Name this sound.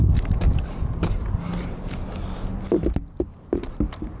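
chainsaw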